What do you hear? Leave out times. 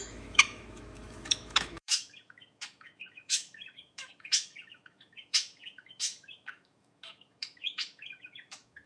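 Budgerigar chirping and chattering.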